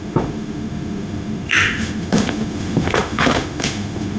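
A deck of cards being shuffled by hand, giving a string of sharp, irregular snaps and taps as the cards slap together. The loudest comes a little under two seconds in.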